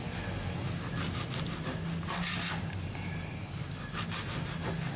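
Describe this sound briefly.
Kitchen knife slicing through boiled beef tongue on a cutting board.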